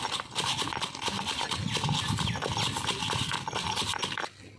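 Stone pestle pounding dried red chillies in a stone mortar: quick, uneven knocks of stone on stone, several a second, stopping suddenly shortly before the end.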